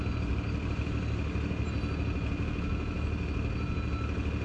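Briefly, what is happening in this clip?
Heavy diesel truck engine running steadily with a low hum.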